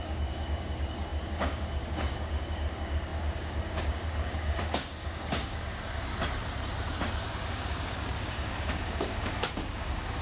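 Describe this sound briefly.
Electroputere LDE2100 (060-DA) diesel-electric locomotive's Sulzer 12LDA28 engine running under power with a deep, steady rumble as it hauls a passenger train away.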